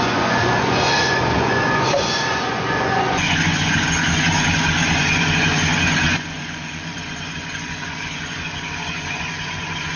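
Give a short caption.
Small farm tractor engines running steadily under load as they haul logs up a steep, rutted forest trail.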